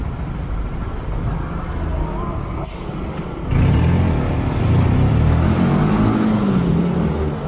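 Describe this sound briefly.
Motorcycle engines running at a standstill.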